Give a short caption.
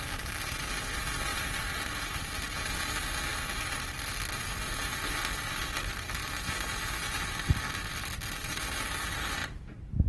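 MIG welding arc burning on steel plate: a steady hiss of the wire-fed arc.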